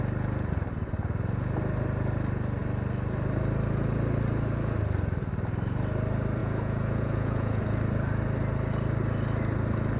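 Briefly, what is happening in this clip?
Honda scooter's single-cylinder engine running at low riding speed, a steady low drone that dips briefly a few times.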